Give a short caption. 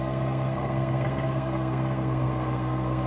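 Cat 304E mini excavator's diesel engine running steadily as the boom and bucket dig mud from a ditch.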